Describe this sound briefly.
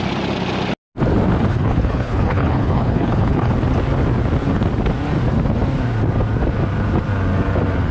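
Dune buggy engine running steadily, with wind buffeting the microphone.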